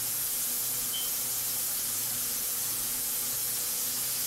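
Chicken drumsticks sizzling in hot frying grease in a skillet as they are turned over with a fork: a loud, steady hiss, with a low hum underneath.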